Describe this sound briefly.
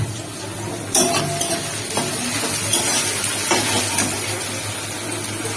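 Food sizzling steadily in hot oil in a pan.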